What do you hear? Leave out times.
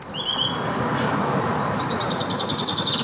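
Birds singing.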